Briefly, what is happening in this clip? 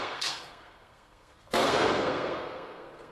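Bangs of 15 mm fireworks bombettes shot from a blank pistol with a launcher.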